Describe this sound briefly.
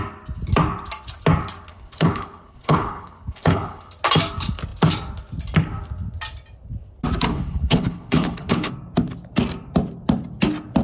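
Hammer striking a knife to chip away cracked cement stucco: a steady series of sharp knocks, each with a brief metallic ring.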